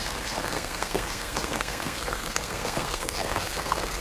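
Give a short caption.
A steady, dense crackling patter, like rain falling on a surface.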